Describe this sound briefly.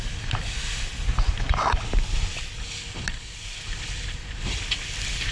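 Small aluminium fishing boat running at speed through choppy sea: a steady low rumble of engine and wind with water rushing past the hull.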